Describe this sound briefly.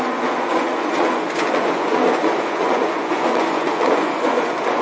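Škoda 14Tr17/6M trolleybus heard from inside the passenger cabin while it drives. The electric traction drive whines in several tones that slowly rise and fall with speed, over road rumble and interior rattles.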